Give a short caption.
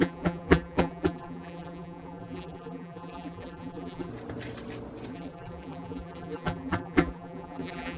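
Hands patting and pressing corn masa dough flat through a plastic sheet on a countertop.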